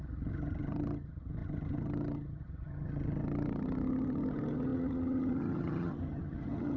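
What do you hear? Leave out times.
Husqvarna FE 501's single-cylinder four-stroke engine through an FMF full exhaust system, ridden along. The revs rise and fall again and again as it accelerates and changes gear.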